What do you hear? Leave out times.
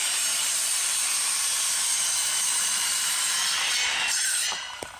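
Handheld circular saw cutting through a wooden post.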